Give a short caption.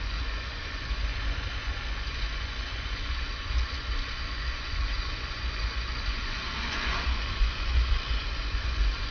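Motorcycle engine running steadily at low speed, heard over a continuous low rumble of wind and road on the camera's microphone while riding on cobblestones.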